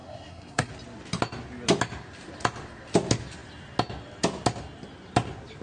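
A butcher's cleaver chopping goat meat and bone on a wooden log chopping block: a run of sharp strikes, about two a second, unevenly spaced.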